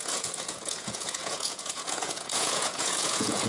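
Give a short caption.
Clear plastic bag crinkling and rustling as hands open it and work the power cables out.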